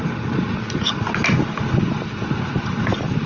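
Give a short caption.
Pine boards handled and shifted on a concrete floor.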